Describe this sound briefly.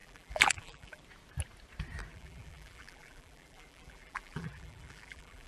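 Water splashing and sloshing at the surface close to the camera as a diver moves alongside a boat hull.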